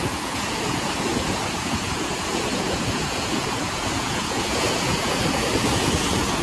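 Sea surf breaking and washing in foam over shoreline rocks: a steady rush of water.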